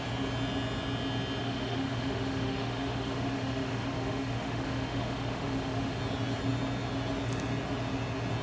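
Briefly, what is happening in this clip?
Electric hair clippers buzzing steadily while cutting hair.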